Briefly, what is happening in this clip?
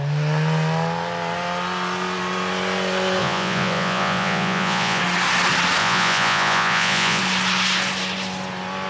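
A 2017 Jeep Renegade Trailhawk's 2.4-litre four-cylinder engine is held at steady revs while the wheels spin through deep snow in donuts.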